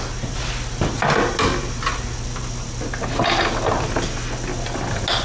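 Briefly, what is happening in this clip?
Sizzix Big Shot die-cutting machine being hand-cranked, a platform sandwich with steel dies passing through its rollers.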